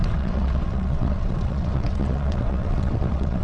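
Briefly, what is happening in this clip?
Wind rushing over a bike-mounted action camera's microphone at about 17 mph, a steady loud low rumble, mixed with the road bike's tyres humming on the rough asphalt.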